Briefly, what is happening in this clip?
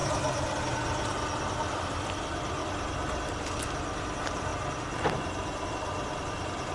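Honda Acty kei truck's small mid-mounted engine idling steadily. A few light clicks.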